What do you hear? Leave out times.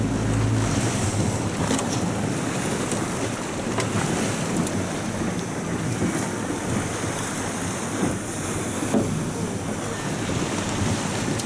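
Steady rush of wind and sea water aboard a small boat at sea, with wind buffeting the microphone.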